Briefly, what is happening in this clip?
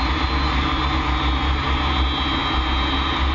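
Cockpit noise of a BAC Strikemaster's single Rolls-Royce Viper turbojet.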